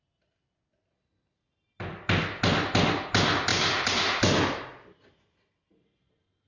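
Hammer driving a nail to fasten trim on a laminate-covered stair edge: about eight quick strikes, roughly three a second, starting about one and a half seconds in and stopping about three seconds later.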